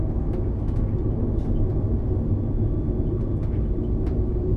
wed 06.08.2008, 12:40am
very fast ICE train cologne direction frankfurt. mother feeds baby, which is almost falling asleep but makes funny smacking sounds while eating.
6 August